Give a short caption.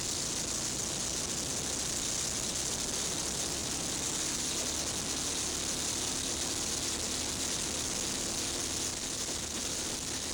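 Go-kart engine running steadily as the kart laps the track, very loud on an onboard microphone.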